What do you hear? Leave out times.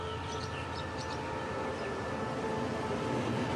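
SRT QSY-class diesel-electric locomotive running slowly past at close range, its engine giving a steady drone that grows louder as it draws level.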